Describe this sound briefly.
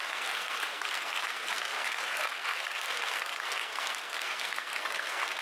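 A room full of people applauding: loud, steady clapping that goes on without a break.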